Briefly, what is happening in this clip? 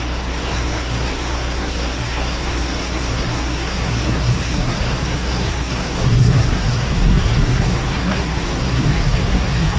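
Thunder rumbling low off and on.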